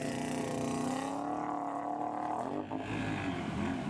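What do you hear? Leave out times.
ATV and side-by-side engines revving up and down over and over as the machines push through deep muddy water, with churning and splashing water beneath them.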